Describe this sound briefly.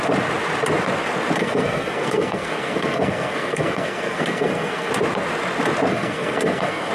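Steady rain in a thunderstorm, hissing, with frequent sharp taps of drops hitting a hard surface close to the microphone.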